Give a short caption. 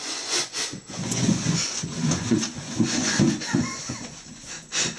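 Upturned plastic washing-up bowl scraping and knocking over vinyl floor tiles as a ferret shoves it along from underneath.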